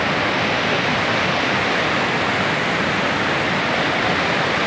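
Muddy floodwater rushing past in a fast torrent, a steady, even rush of water.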